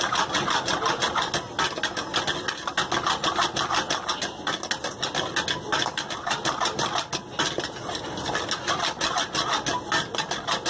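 Steel ladle scraping and knocking rapidly against a wok while rice is stir-fried, several strokes a second with a few brief pauses.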